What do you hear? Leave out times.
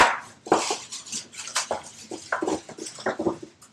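Gloved hands rubbing and pressing seasoning into racks of raw baby back ribs in foil-lined metal pans.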